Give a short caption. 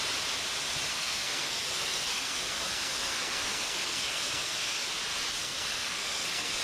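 Steam locomotive No. 6990, a GWR Modified Hall 4-6-0, venting steam in a loud, steady hiss.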